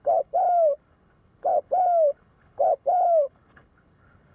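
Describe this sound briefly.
Spotted dove cooing in two long runs of rapid coo notes, each note dipping in pitch.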